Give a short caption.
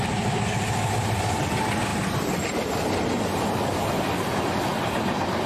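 WDM-3A diesel-electric locomotive sounding its multi-tone horn in two short blasts.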